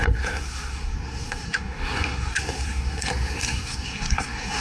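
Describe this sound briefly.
Scattered light metallic clicks and knocks, about eight of them, as the rotator's worm-drive motor, housing and tools are handled and fitted together, over a faint low rumble.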